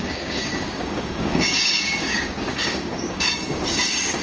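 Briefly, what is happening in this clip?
Freight train cars rolling past close by: a steady rumble of steel wheels on the rails.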